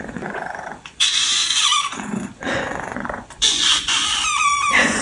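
Young orange-and-white kitten meowing insistently, three calls in a row: a short one about a second in, then two longer ones.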